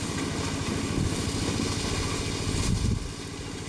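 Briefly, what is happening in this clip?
Small engine of a corn sheller running steadily, with a few low thumps now and then.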